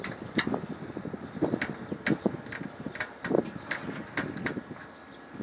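Irregular sharp metallic clicks and taps, a few a second, from a hand tool working the fasteners of a metal equipment access panel, thinning out near the end.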